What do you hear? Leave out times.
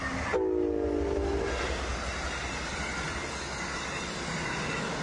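A train's locomotive air horn sounding the grade-crossing signal (long, long, short, long), its pitch dropping as the locomotive passes.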